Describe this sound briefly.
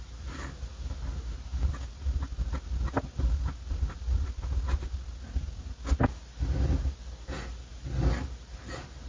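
Fountain pen flex nib scratching softly across paper in short, irregular strokes while writing.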